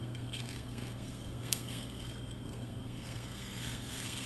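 Craft knife blade drawing through foam board: faint scratchy cutting, with one sharp click about two seconds in, and the scraping growing louder near the end.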